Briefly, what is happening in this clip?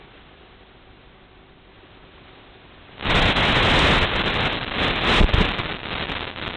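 Steady hiss from an analog FPV video link's audio channel, broken by loud bursts of crackling static.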